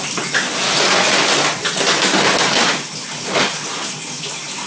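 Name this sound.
vacuum cleaner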